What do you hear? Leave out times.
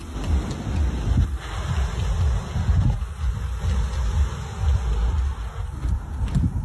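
Sea breeze buffeting the phone's microphone in uneven gusts of low rumble, over a steady hiss from the surf and the seafront.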